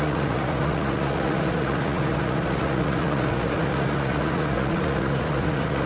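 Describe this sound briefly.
Lada 2114 with a loud aftermarket exhaust, driving at a steady speed: the engine and exhaust drone holds one steady note.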